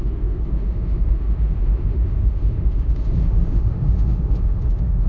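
Car driving along a city street: a steady low rumble of road and engine noise.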